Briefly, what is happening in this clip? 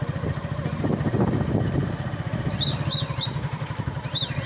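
Motorcycle engine running steadily.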